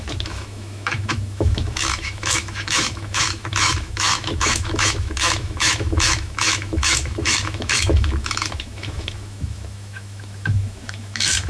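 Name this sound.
screwdriver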